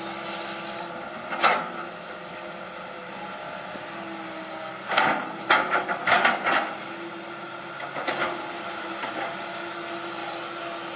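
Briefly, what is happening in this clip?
Komatsu PC160LC hydraulic excavator running steadily while it digs, its diesel engine and hydraulics humming throughout. Sharp metallic clanks and knocks from the bucket and arm are heard now and then.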